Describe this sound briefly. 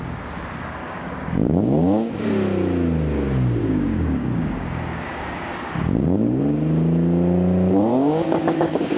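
BMW M50B25 2.5-litre inline-six with a straight-piped exhaust, revved several times: each rev climbs and falls back to idle.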